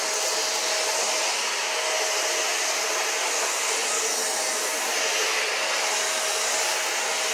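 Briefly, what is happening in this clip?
Shark Duo Slim upright vacuum running steadily on a hardwood floor: a rushing hiss of air with a steady motor whine.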